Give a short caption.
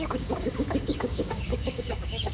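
A flock of chickens clucking steadily while pecking for food.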